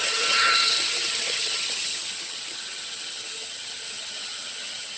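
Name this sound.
model train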